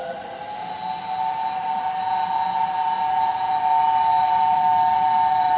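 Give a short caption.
Steam locomotive whistle.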